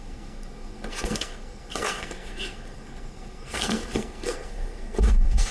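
Handling noises on a table: a handful of short rustles and clicks, then a loud low thump with rumble near the end.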